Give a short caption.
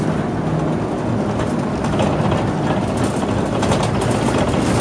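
Mitsubishi Fuso Aero Star bus driving along a road, heard from inside the cabin: engine running with road noise.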